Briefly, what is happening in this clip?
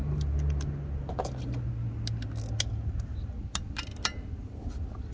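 Scattered metallic clicks and clinks of a socket wrench on a universal-joint extension as the bolts of a new purge valve on a Bendix AD-9 truck air dryer are tightened, over a steady low rumble.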